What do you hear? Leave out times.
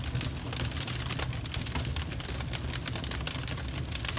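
Lump charcoal burning, with many small irregular crackles and pops over a low steady rumble.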